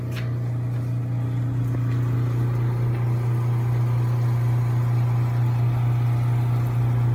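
Refrigerator running: a steady low electrical hum from the mini fridge used as a dry-age chamber, with a faint click just under half a second in.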